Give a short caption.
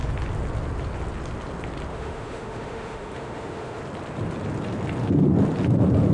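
Thunderstorm: steady rain.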